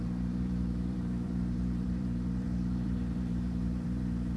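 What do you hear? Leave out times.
Engine of a render-spraying machine running steadily at one speed, pumping render up the hose to the spray gun.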